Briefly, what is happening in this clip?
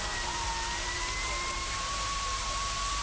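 Sirens sounding.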